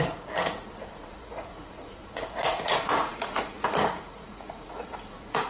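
Knife blade of a multitool cutting and prying into cardboard packaging, giving an irregular run of sharp clicks, snaps and crackles, the loudest a little under two and a half seconds in.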